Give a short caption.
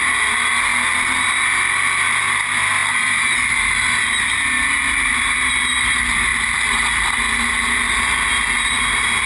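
Stock car's engine heard from inside the cockpit, running hard under a steady roar of wind and road noise; its pitch rises and falls several times as the driver comes off and back onto the throttle.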